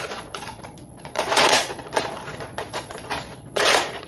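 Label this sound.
toy blaster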